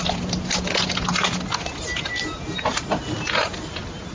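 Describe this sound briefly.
Crinkling and crackling of the paper wrapped around a tortilla sandwich as it is picked up and unwrapped, in short bursts.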